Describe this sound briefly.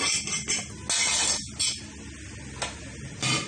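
Aluminium couscoussier steamer basket and metal utensils clanking and clinking as they are handled on the table. The knocks come in irregular clusters of short clatters.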